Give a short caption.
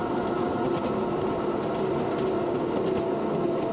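7¼-inch gauge miniature mining locomotive running steadily along the track, its drive giving a steady whine over the rapid rattle of the running gear on the rails.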